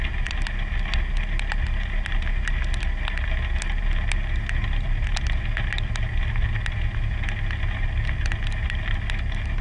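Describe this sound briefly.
2015 Jeep Wrangler Sport's 3.6-litre V6 idling with a steady low hum.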